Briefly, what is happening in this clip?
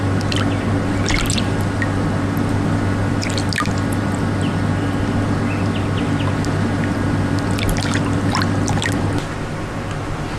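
A hand dipping and trailing in pool water, making small drips and light splashes.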